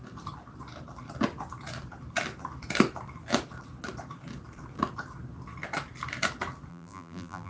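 A Jindo dog crunching on a dried chicken foot: a run of sharp, irregular crunches as he chews, the loudest a little over two and a half seconds in.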